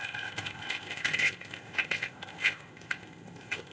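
Metal clinks and scrapes of a frying pan and spoon as ghee-fried cashews and raisins are tipped out of it into a pot of payesh: an irregular string of sharp clinks with a short ring, loudest about a second and two seconds in.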